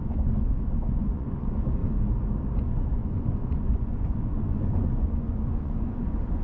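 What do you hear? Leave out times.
A car driving at speed: steady low road rumble from tyres and engine, with no change in pace.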